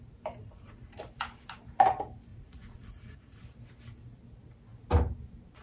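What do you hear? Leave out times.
Light handling of a small cardboard jewelry box and a fabric drawstring pouch: scattered soft clicks and rustles as the box is opened and the pouch taken out.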